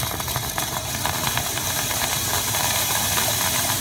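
Bezzera Strega espresso machine running with its drained boiler refilling: a steady hiss of water and air over a constant low hum.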